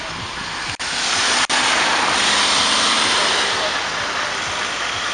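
Wind and road noise from inside a moving vehicle, a steady rushing. The sound cuts out twice, briefly, about half a second in and just under one and a half seconds in, after which the wind rush is louder.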